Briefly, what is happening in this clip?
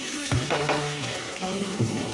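Hot oil sizzling in a kadai as fried yam slices are stir-fried and tossed.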